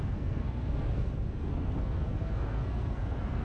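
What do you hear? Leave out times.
Vehicle driving on a paved road, heard from a camera mounted on its hood: a steady low rumble of road and wind noise.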